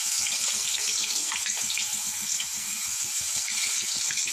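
Raw potato slices frying in hot oil in a steel kadai as more slices are dropped in: a steady sizzle with fine crackling.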